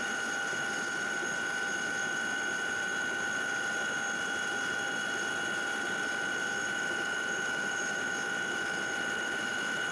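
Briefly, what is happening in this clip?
Cabin noise of a CH-47J Chinook twin-rotor helicopter running, heard from inside: a loud, high steady whine over a dense rushing noise, unchanging throughout.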